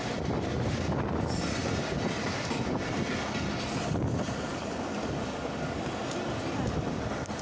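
Mohenjo Daro Express passenger train running at speed, heard from aboard: a steady rumble and rattle of its wheels on the rails, with a clickety-clack through it.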